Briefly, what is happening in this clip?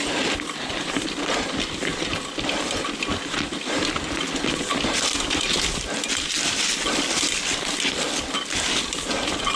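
Specialized Pitch mountain bike riding over a dirt trail with rocks and leaves: steady tyre rumble, broken by frequent clicks and rattles of the chain and frame over bumps.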